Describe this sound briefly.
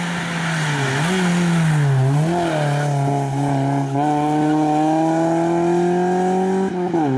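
VW Golf III rally car's engine revving hard as it is driven flat out, its pitch climbing through each gear and dropping sharply at every gear change and lift for the corners, over and over.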